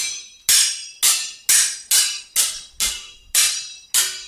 Soundscapes > Urban
Säbel Kampf / Saber fight
Säbel Kampf mit echtem Kung Fu Säbel. Saber combat with real kung fu sabers.
kungfu, sword-slash, sword, Knights